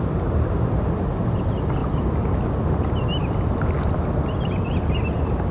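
Steady low rumble of wind on the microphone over open water, with scattered faint high chirps now and then.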